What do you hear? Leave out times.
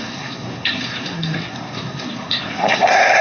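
A homebrew venturi aerator's straw slurping air and water as the siphon flow sucks it through the drilled hole in the hose, a hissing gurgle of vacuuming.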